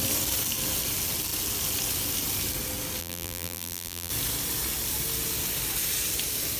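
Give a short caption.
Meat sizzling on a gas barbecue grill, with fat flaring over the burners.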